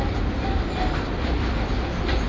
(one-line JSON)
{"title": "Fuxing Rd., Huwei Township - Transport the sugar cane train", "date": "2017-03-03 13:07:00", "description": "Transport the sugar cane train, The train passes by", "latitude": "23.71", "longitude": "120.43", "altitude": "30", "timezone": "Asia/Taipei"}